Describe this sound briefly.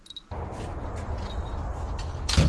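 Knocks and clatter of a fishing rod and gear being handled in a ute's checker-plate steel tray as its canvas canopy is pulled down.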